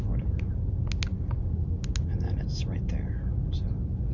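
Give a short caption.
Keypad buttons of a Baofeng UV-5R handheld radio pressed in quick runs of clicks, entering frequencies and menu settings by hand, over a steady low hum.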